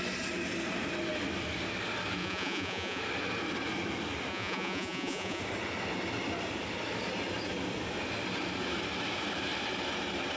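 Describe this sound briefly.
Container freight train passing close by, hauled by a Metrans class 386 Siemens Vectron electric locomotive.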